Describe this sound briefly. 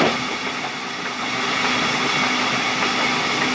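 Large sawmill band saw running and cutting through a mahogany log, a loud steady saw noise.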